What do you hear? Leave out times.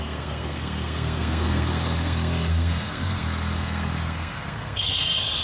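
A motor vehicle passing on a nearby road.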